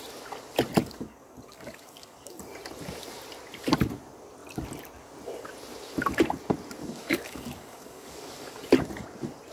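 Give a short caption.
Rowboat under oars.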